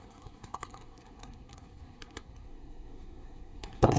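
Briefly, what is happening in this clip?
Small screwdriver driving screws into the plastic back casing of a Mercedes R107 speedometer: scattered light clicks and scrapes of metal on plastic.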